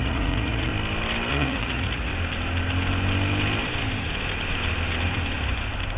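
Dirt bike's single-cylinder engine pulling up through the gears. Its note climbs and then drops sharply at a gear change, twice, about a second and a half and about four seconds in, and then runs on more steadily.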